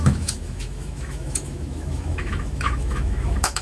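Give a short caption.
Light clicks and knocks of tableware: a plastic cup set down on a tiled table and a plate of sliced mango being handled. They come scattered.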